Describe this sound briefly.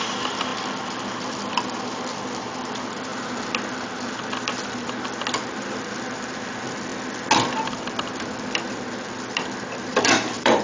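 Homemade automaton theatre model running by itself.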